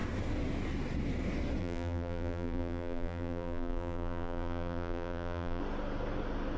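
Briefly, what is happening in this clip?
Renfe series 446 electric commuter train running, heard from inside the carriage.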